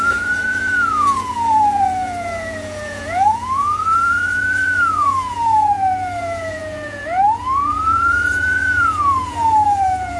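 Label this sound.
siren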